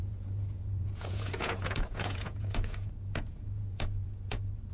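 Footsteps on a hard floor, sharp evenly spaced steps about two a second, starting about two seconds in after a brief rustle, over a steady low hum.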